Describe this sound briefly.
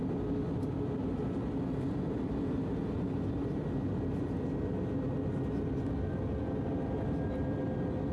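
Steady engine and airflow noise of an airliner heard from inside the passenger cabin in flight, an even drone carrying a couple of constant low hums.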